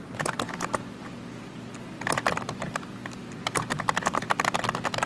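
Typing on a computer keyboard: three quick runs of key clicks with short pauses between them, the last run the longest.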